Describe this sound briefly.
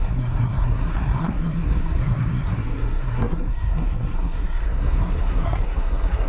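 A vehicle driving at road speed, heard from inside, with steady road and wind noise and an engine hum that swells and fades.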